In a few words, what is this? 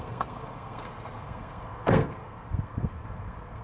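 car trunk lid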